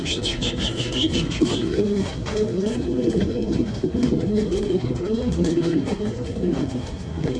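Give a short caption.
Buchón Gaditano pouter pigeon cooing over and over, one rising-and-falling coo after another, while it bows with its crop inflated.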